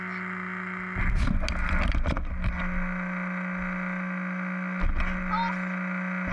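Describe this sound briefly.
Steady hum picked up by the onboard camera of an RC car.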